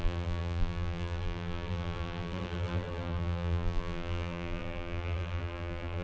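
A motorboat's engine running steadily under way: a loud, even low drone over the constant rush of water from the boat's wake.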